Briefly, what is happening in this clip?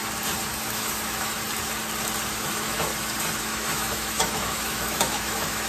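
Chicken and zucchini sizzling in oil in a hot pan while being stirred with a wooden spatula.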